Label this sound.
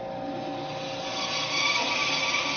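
bandsaw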